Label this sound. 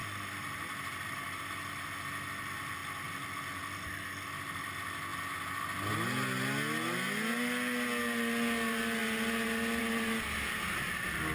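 snowmobile engine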